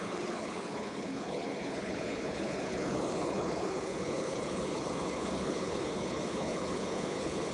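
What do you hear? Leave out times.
Kirby Sentria II upright vacuum cleaner running steadily over carpet, its motor and airflow making a constant noise with a faint high tone, as it picks up cat hair.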